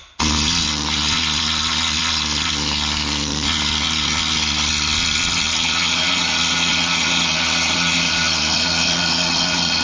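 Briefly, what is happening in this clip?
Hammer tapping on a rusty steel truck chassis to knock off rust scale and flaky paint.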